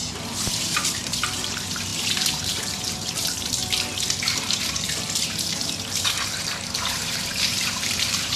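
Water running from a wall tap and splashing onto a rack of aluminium plating workpieces being rinsed under it, over a steady low hum.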